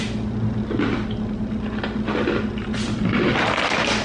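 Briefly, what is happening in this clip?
Crunching of thin, crispy chocolate biscuits being bitten and chewed.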